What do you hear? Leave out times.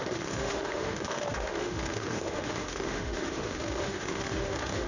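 Two Beyblade Burst spinning tops, Right Artemis and Hell Salamander, running on the floor of a plastic stadium. They make a steady whirring, grinding rattle, broken by frequent small clicks as they knock against each other.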